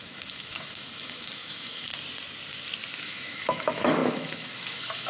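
Carrot strips tipped into hot oil in a frying pan, sizzling and crackling. About three and a half seconds in, a few loud knocks with a short ring, the loudest sound here.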